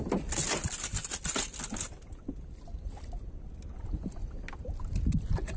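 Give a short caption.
Handling noise in a small boat as a freshly caught fish is unhooked: scattered clicks and knocks of tackle and pliers.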